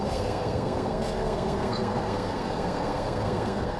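A small electric motor running steadily: an even hum with a rush of air, like a hand-held blower.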